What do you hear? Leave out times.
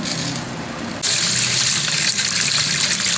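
Water running and splashing into a steel bowl while basmati rice is rinsed by hand.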